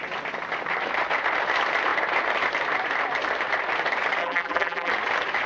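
Large audience applauding, many hands clapping in a dense, even patter that builds over the first second and then holds steady.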